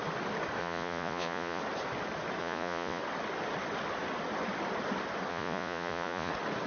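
Shallow, rocky mountain creek running steadily over stones and through riffles, an even rushing of water.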